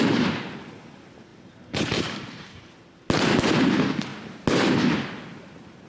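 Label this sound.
firework candle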